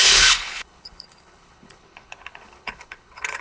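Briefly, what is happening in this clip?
Electric drill boring mounting holes into a wooden cross piece.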